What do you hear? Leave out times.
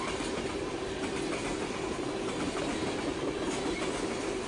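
Train cars rolling past at steady speed: a continuous rumble of steel wheels on rail, with a rapid run of clicks as the wheels cross rail joints.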